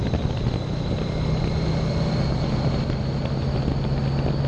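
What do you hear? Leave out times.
Motorcycle engine running at a steady road speed with wind noise on the microphone; the engine pitch shifts a little a few times as the throttle changes.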